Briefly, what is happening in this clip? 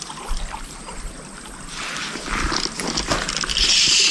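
Fly line hissing as it is stripped by hand and cast with the fly rod, in four short bursts.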